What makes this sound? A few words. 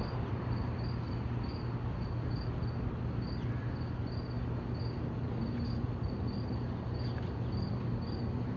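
cricket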